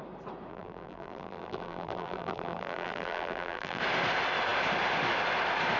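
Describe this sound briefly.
Train running on rails with a clickety-clack of wheels over the joints.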